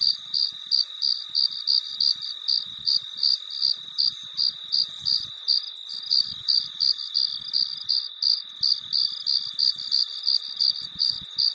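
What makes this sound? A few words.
cricket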